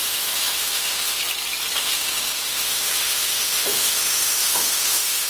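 Salmon fillets sizzling steadily as they fry in a skillet in a red wine, Worcestershire and garlic sauce while they are turned over with tongs.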